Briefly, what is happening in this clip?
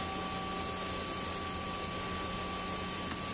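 DoAll C4100NC horizontal band saw running through an automatic cycle: a steady mechanical hum with several held whining tones and a high hiss.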